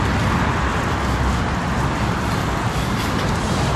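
Steady outdoor background noise: a low rumble under an even hiss, with no distinct clicks, horns or voices standing out.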